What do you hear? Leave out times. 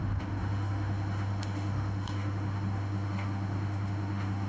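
Hand crocheting with a metal crochet hook: faint scattered light ticks as the hook and fingers work the yarn.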